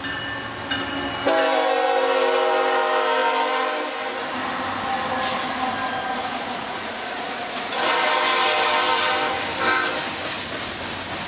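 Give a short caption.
Union Pacific freight locomotive's air horn sounding a series of long blasts mixed with a few short ones. Under the blasts runs the steady low rumble of the passing train.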